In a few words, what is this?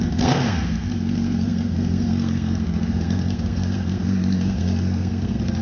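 motorcycle engine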